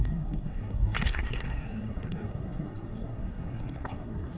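Soft water splashing and sloshing as a released bass is let go at the surface and swims off, with a couple of brief, sharper splashes.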